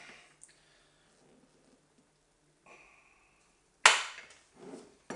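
Wire cheese slicer drawn through a hard block of aged Comté, quiet at first, then the freshly tightened wire snaps with a sudden loud crack about four seconds in. A second, smaller click follows near the end.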